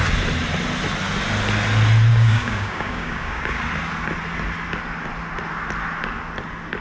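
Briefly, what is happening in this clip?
A van engine accelerating away.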